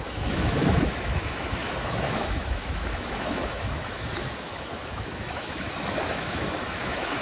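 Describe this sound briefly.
Small wind-driven waves lapping and washing onto a sandy lake shore, surging one after another, with gusty wind rumbling on the microphone.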